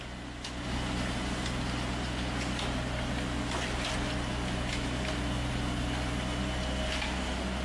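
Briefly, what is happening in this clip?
Excavator-mounted hydraulic breaker hammering rapidly against the base of a reinforced concrete pile, opening the crack along the pile head's cut line.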